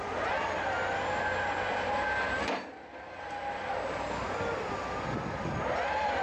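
Heavy construction machinery at work: a steady diesel rumble with a whining tone of several pitches that rises, holds for about two seconds and stops, twice. A sharp click about two and a half seconds in.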